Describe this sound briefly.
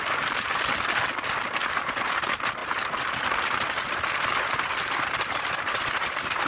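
Steady rushing wind and road noise from riding a Yamaha Lexi scooter at speed, with no distinct engine note.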